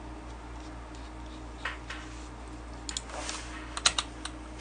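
A few scattered computer keyboard and mouse clicks. The first comes about two seconds in, and several follow close together near the end, over a steady low hum.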